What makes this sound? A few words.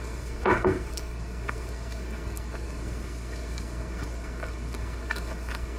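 eating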